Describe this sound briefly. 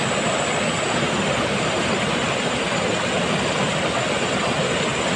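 Steady rushing of a shallow rocky river flowing over small rapids.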